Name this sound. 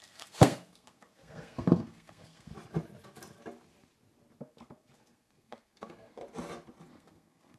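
tool roll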